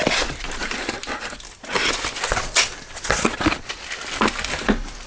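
Packaging crinkling and rustling as items are handled and unwrapped, with scattered sharp clicks and a few knocks.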